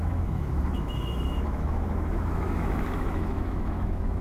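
Motor scooter being ridden, with its engine and road noise running steadily underneath. A short high-pitched tone sounds about half a second in.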